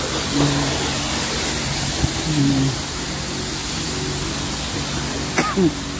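Self-service car-wash lance spraying rinse water, a steady hiss, with a few brief voice sounds early on and one sharp click near the end.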